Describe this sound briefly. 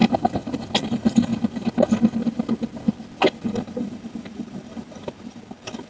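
Wheels of a slow-moving train clicking and knocking over the rail joints.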